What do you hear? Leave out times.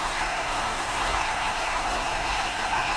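Rain pattering on tent fabric, with a few clicks and knocks from handling.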